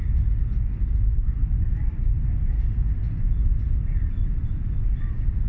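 Steady low rumble on the open deck of the ferry MV Armorique under way, the ship's machinery mixed with wind buffeting the microphone.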